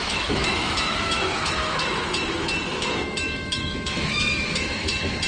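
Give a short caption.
Loaded grain hopper wagons of a freight train rolling past a level crossing: a steady rumble with regular clacking of wheels over the rail joints and brief high wheel squeals. Steady ringing tones from the level-crossing bell sit over it.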